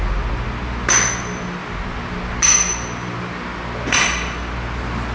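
Metal dumbbells clinking together overhead at the top of each shoulder-press rep: four sharp clinks about a second and a half apart, each with a brief high ring.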